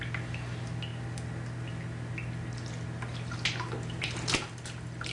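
Water overflowing from a water-filled PVC pipe, splashing and dripping into a bucket below, the water pushed out by cut potato pieces added to the pipe. The splashes are scattered, with a cluster of louder ones about three and a half seconds in, over a steady low hum.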